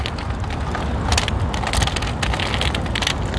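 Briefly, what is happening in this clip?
Kick scooter rolling over pavement: a steady low rumble from the wheels with rapid, irregular clicks and rattles.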